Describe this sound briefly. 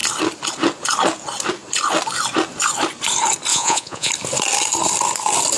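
Crunchy bites and chewing of a brittle, translucent candy-like sheet, close to the microphone.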